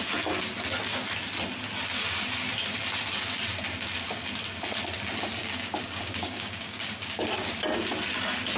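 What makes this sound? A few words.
frying pan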